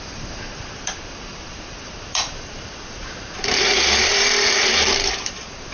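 Late-1930s sewing machine running in one short burst of stitching, about a second and a half long, starting a little past the middle. Before it come two sharp clicks, the second louder.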